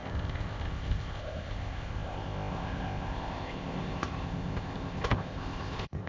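Boat outboard motor running steadily under way, with wind and water noise over it; the engine note shifts a little over one and a half seconds in. The sound drops out briefly about five and a half seconds in and comes back quieter.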